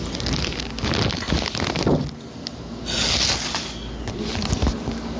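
Rustling and knocking handling noise from a handheld phone moving about a kitchen: a string of clicks and knocks, a short falling tone about two seconds in, and a brief hissing rustle a little after three seconds in.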